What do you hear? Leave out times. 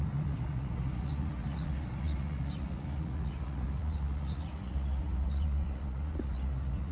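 A low rumble with birds chirping over it.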